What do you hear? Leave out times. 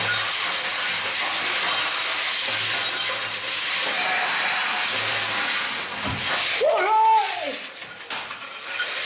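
A loud, steady wall of amplified noise from a live stage performance.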